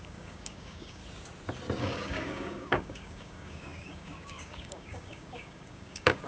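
A metal spoon and a china plate knocking on a wooden table as they are set down and moved: a few sharp knocks, the loudest about two thirds of the way through.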